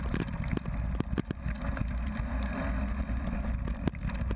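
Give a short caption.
Mountain bike rolling fast downhill on a gravel forest road, recorded from a camera on the bike: a steady low rumble of tyre and wind noise, with constant small rattles and knocks as the bike runs over the gravel.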